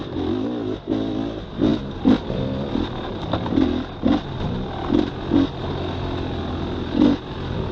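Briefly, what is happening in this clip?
Dirt bike engine running on a trail ride, its pitch rising and falling with the throttle and frequent short loud surges throughout.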